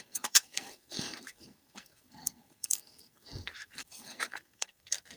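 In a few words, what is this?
handling noise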